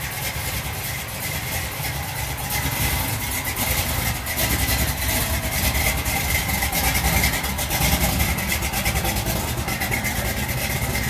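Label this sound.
truck engine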